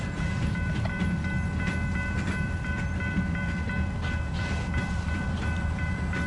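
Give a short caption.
Freight train of covered hopper cars rolling slowly past, shoved by a Canadian Pacific Geep and GE diesel locomotives.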